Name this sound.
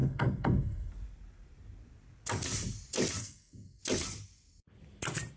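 nail gun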